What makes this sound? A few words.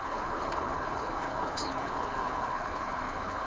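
car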